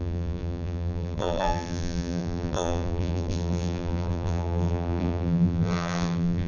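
A metal fork clinking twice against a ceramic dinner plate, about one and two and a half seconds in, with light scraping of food on the plate. Near the end comes a short mouth sound as fingers are licked.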